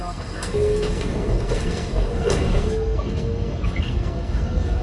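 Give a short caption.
A Stockholm metro train at an open-air station, first with a steady high-pitched whine as it stands at the platform. After a cut comes the ride heard from inside the carriage: a steady low rumble with a faint motor whine.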